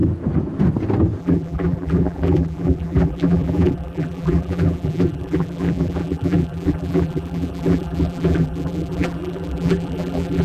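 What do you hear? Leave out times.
Automatic tunnel car wash heard from inside the car: a steady rush of water and foam spraying over the body and windows.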